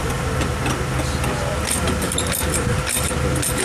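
Sharp metallic clicks and clinks in quick succession through the second half, from hardware being worked on a metal burial vault as it is sealed, over a steady low mechanical hum.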